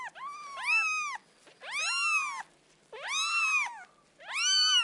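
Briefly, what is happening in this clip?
A kitten meowing over and over.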